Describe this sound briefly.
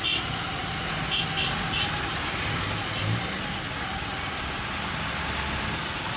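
Street traffic noise: vehicle engines running and passing in a steady rumble.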